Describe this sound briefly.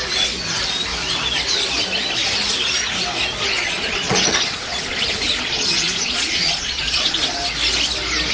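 Many birds chirping, whistling and squawking at once in a dense, continuous chorus.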